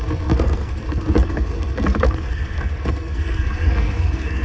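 Motorcycle riding noise at about 40 km/h: wind rumbling on the microphone over the engine and road noise, with a few brief knocks.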